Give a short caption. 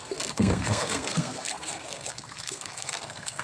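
Sea water lapping and sloshing against the hull of a small boat, with a few louder splashes.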